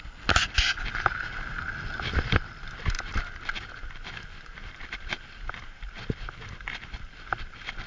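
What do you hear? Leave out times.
Mountain bike ridden over a rough dirt and rocky trail, with wind rumbling on the microphone and the bike rattling and knocking over bumps. A few hard knocks stand out among the rattles.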